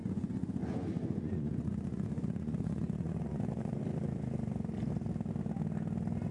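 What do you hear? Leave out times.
ATV engine (an 800) idling steadily and loudly with a fast, even pulse; the quad is staged and waiting to launch.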